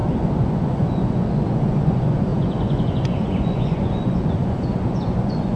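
Strong wind blowing across the microphone: a steady low rumble. Faint small-bird chirps and a short trill sound over it from about half a second in.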